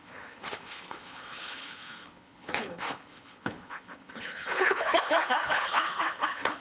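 A woman panting and gasping with her mouth open against the burn of very spicy food. The breathing grows fast and heavy about four and a half seconds in.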